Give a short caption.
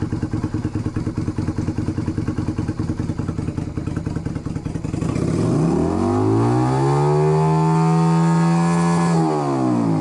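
Yamaha XV250 Virago's 249 cc V-twin running through slash-cut exhaust pipes fitted with 45 mm baffles. It idles with a pulsing beat.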